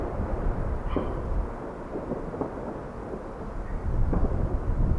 Poznan, Piatkowo district, ul. Mateckiego, balcony north end - new year's eve midway
quiet streets, no traffic, everybody inside, subtle wind, particles at rest. pure, distant fireworks blasts echoing in the freezing air.
31 December, ~22:00